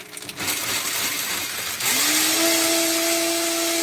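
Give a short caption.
A few clicks.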